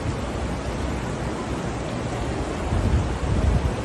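Steady rushing noise of floodwater pouring and running across a tiled floor, with a few louder low bumps near the end.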